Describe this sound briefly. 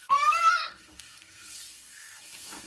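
Water running steadily from a handheld shower hose in a bathtub.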